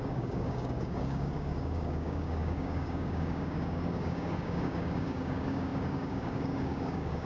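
Cabin noise of a Mercedes-Benz car at motorway speed, heard from inside: a steady low drone of road, tyre and engine noise.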